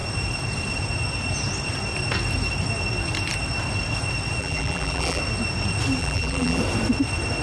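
Steady high-pitched insect drone over a low outdoor rumble, with a few faint short squeaks and two brief blips about seven seconds in.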